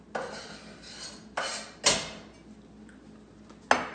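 Wooden cutting board and knife knocking and scraping against a soup pot as sliced celery is pushed off into it: a handful of separate sharp knocks and scrapes, the loudest near the end.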